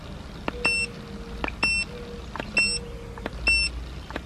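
Handheld CGSULIT OBD2 code scanner giving five short, high beeps about a second apart as its buttons are pressed to step through stored trouble codes, with faint clicks of the keys.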